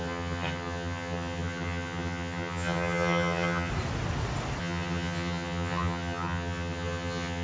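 Steady street traffic rumble, with a vehicle horn giving one steady honk of about a second roughly two and a half seconds in. A single sharp click comes about half a second in.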